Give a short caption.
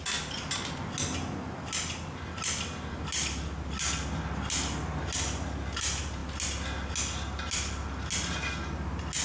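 Bonsai scissors snipping through the fine roots of a shinpaku juniper's root ball.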